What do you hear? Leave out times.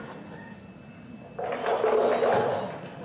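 Foley props worked live on stage.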